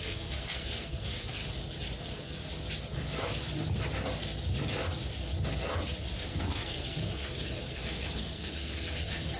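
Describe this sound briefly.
Large kitchen knife chopping on a wooden chopping board.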